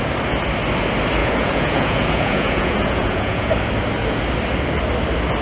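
Steady wash of road traffic from a busy multi-lane road, with no single vehicle standing out.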